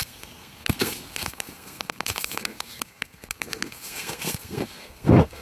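Handling noise on a phone: a quick run of sharp clicks and taps, then one loud, short low thump or puff about five and a half seconds in.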